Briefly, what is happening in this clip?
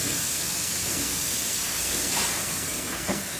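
Thermoforming line running: a loud, steady machine hiss.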